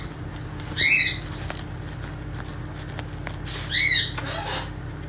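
Plush squeaky toy squeaking three times as a raccoon bites and presses it: once at the start, again about a second later, and once about three and a half seconds in. Each squeak is a short tone that rises and falls, and a brief rustle of fur on plush follows the last one.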